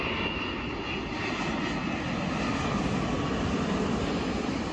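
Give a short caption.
Jet airliners passing low on their landing approach.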